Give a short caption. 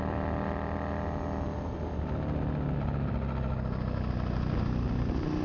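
Motorcycle engine running at road speed over heavy wind rush on the microphone.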